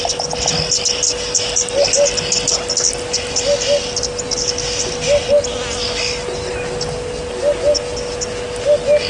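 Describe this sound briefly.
Insects chirping and ticking in quick high bursts.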